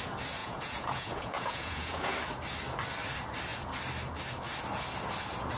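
Aerosol spray paint can spraying in many short, quick bursts: a hiss that keeps cutting on and off.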